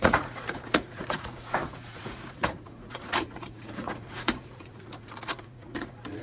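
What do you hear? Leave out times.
Cardboard box and packing being handled.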